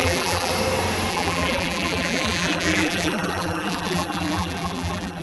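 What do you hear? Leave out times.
GWR Intercity Express bi-mode trains running on their underfloor diesel engines as they move through the station.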